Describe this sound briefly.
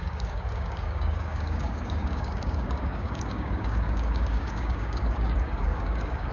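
Water pouring and trickling steadily from a hose outlet into a fish pond.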